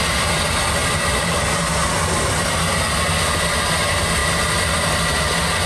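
Boat's engine-compartment bilge blower running steadily: an even fan hiss over a low hum, with no change. It is venting gasoline fumes from the engine compartment before the engine is started.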